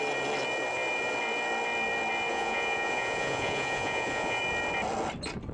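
Approaching diesel freight train's horn sounding one long, steady blast over a loud rushing noise, both cutting off abruptly near the end.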